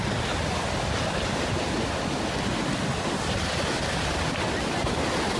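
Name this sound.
ocean waves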